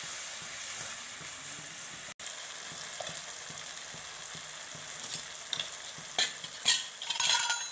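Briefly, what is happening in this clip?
Chopped shallots, garlic and tomatoes sizzling in oil in a nonstick kadai as they fry down until the tomatoes soften, stirred with a wooden spatula.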